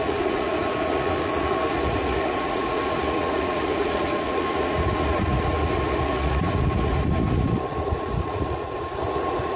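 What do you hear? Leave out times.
Daiden MIG130 MIG welder running with its wire-feed motor at the lowest speed, pushing wire through the torch: a steady fan-like hum with two steady whining tones.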